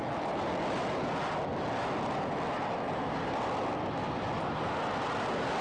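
Loud, steady jet noise from military jet aircraft at an air show: an even rush with no distinct tones.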